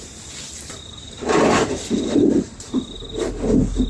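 Potatoes being handled in a plastic basin: one loud clatter about one and a half seconds in, then softer knocks and rubbing. A cricket trills faintly in short spells behind it.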